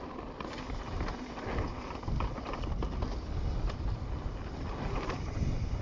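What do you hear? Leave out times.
Trek Slash 9.9 enduro mountain bike running down a trail: wind rushing over the action camera's microphone over the low rumble and clatter of tyres and bike on the rough ground.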